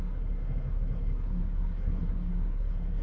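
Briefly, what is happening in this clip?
Loader engine idling steadily.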